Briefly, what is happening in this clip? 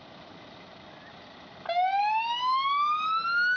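Scania P410 fire engine running steadily at standstill.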